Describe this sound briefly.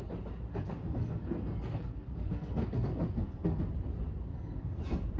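Running noise inside a JR West 223 series 2000-subseries motor car, MoHa 223-2145, fitted with Hitachi IGBT inverter drive. The wheels rumble steadily on the rails, with repeated clicks over rail joints as the train slows into a station.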